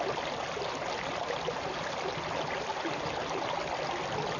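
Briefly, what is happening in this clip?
Shallow mountain stream running over rocks: a steady rush and splash of water.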